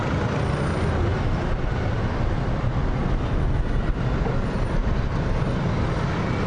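Rolls-Royce Trent 1000 engines of a Boeing 787-10 running at low taxi power: a steady rumble with a high hiss.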